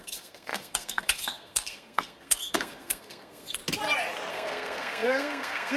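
Table tennis rally: a series of sharp clicks at irregular intervals as the ball strikes the paddles and the table. About four seconds in the point ends and the crowd applauds.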